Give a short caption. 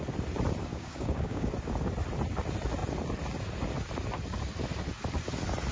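Jet ski engine running under load to drive a flyboard, with the rush of the water jets spraying from the rider's boots, and heavy wind buffeting on the microphone.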